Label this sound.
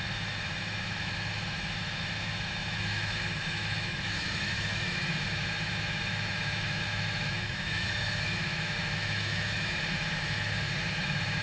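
pipelayer engine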